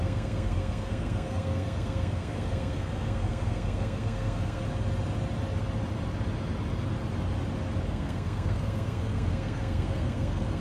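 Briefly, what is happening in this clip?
A semi-truck APU's small diesel engine running steadily at a constant speed, heard close up in its open compartment: a steady low drone with a faint steady whine above it. It is on a test run after a repair attempt.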